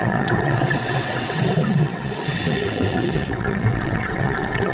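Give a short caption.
Underwater recording of a scuba diver breathing through a regulator.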